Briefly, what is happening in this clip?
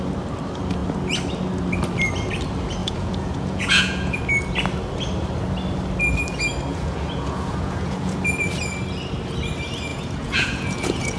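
Small birds chirping in short high notes, repeated on and off, over a steady low background rumble. Footsteps on a dirt path and a few sharp clicks stand out as the loudest moments.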